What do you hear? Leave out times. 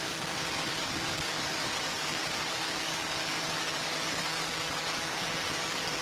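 Multirotor drone's motors and propellers humming steadily at a constant pitch, an even whine with hiss and no change in speed.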